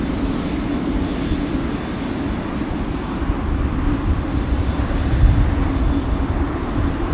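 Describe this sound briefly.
Jet airliner engines running steadily at an airport, a continuous rumble with a low hum.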